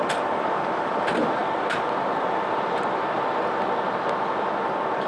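Ambulance stretcher being pushed into the back of an ambulance, with two sharp metal clunks about one and a half seconds in as it rolls and locks into place. A steady running-engine and traffic background underlies it, with a faint steady tone.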